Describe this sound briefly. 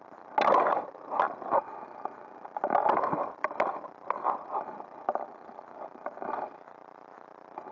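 Close-up handling noise: irregular bursts of rustling and scraping with sharp clicks, from the angler's hands and clothing working the fly line near the microphone.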